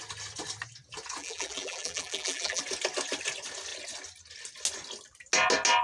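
Milk pouring from a plastic bottle into a metal cooking pot, a steady splashing stream with a short break about half a second in, tailing off about four seconds in. Near the end comes a brief, loud, pitched sound, the loudest moment.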